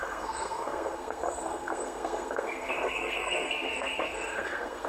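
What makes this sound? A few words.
animal chorus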